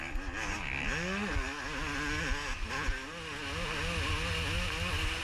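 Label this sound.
dirt bike engine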